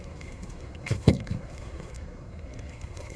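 Baitcasting reel being cranked in while playing a hooked fish, over steady wind-and-water noise, with a brief hummed voice near the start and a single sharp knock about one and a half seconds in.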